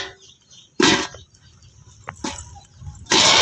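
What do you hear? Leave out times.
Embossed steel plate used as a lid scraping and clinking against the rim of an aluminium cooking pot as it is slid off, in several short scrapes.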